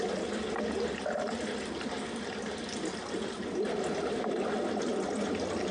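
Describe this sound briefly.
Running, bubbling water.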